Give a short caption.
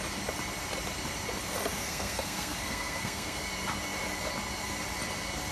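Steady hum and rush of workshop machinery running, with a few light clicks of steel die parts being handled on the bench.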